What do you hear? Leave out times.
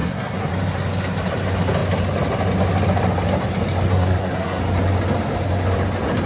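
Kubota crawler combine harvester running steadily under load while it cuts and threshes rice.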